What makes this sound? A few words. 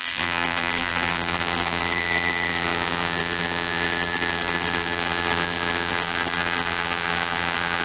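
car engine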